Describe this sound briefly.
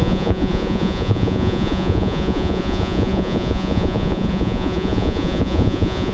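Car driving at steady speed on smooth asphalt: an even rush of tyre, engine and wind noise with no changes, and a faint steady high whine above it.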